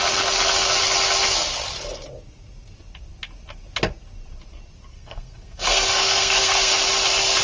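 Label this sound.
drill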